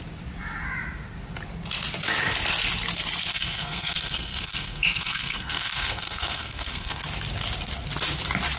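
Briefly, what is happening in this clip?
Aluminium foil wrapper of a Milkybar white chocolate bar being crinkled and peeled open by hand.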